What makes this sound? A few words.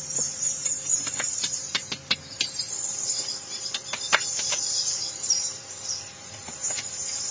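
insects, wood knocks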